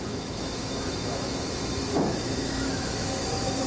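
Steady mechanical hum and rumble of machinery running in an industrial plant, with a faint steady tone in it and one brief knock about two seconds in.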